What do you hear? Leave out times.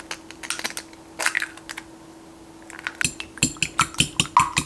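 A wire whisk beating eggs and sugar in a glass mixing bowl: a quick run of strokes.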